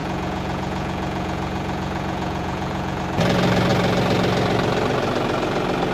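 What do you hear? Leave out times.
John Deere 5310 tractor's three-cylinder diesel engine on a cold start after standing for 15 days.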